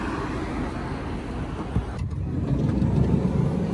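Steady road-traffic noise with a single sharp knock about one and a half seconds in.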